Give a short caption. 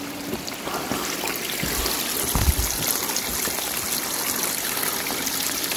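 Mountain water trickling and running over wet rock.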